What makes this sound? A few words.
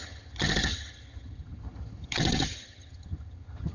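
submachine gun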